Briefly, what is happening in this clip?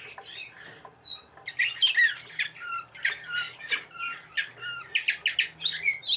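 Domestic canary singing: several long phrases of rapid trilled and rolling notes, with short chirps in the pauses between them.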